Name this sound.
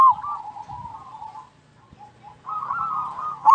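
zebra dove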